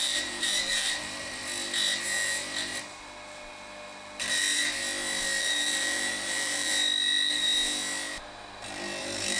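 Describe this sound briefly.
Electric motor spinning a polishing wheel, with a steady hum under the rasping hiss of a steel axe head pressed against the wheel.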